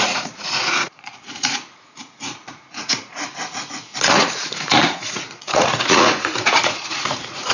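Cardboard shipping box being opened: scratching and scraping at the packing tape, then several loud rips from about four seconds in as the tape tears and the flaps are pulled open.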